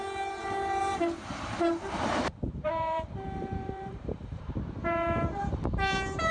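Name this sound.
train horn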